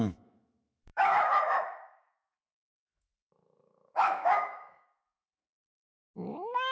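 The end of a cow's low moo, then a dog's gruff barks: one bark, and a double bark about three seconds later. Near the end a cat gives a long meow that rises and then falls in pitch.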